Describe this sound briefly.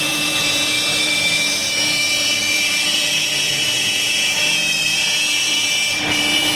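CNC router spindle running with a steady high whine as its bit cuts ½-inch plywood. Underneath, a low motor hum steps up and down in pitch as the gantry moves the head along the cut.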